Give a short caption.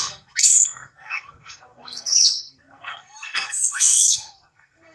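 Young long-tailed macaques screaming: a run of loud, high, shrill squeals that glide in pitch.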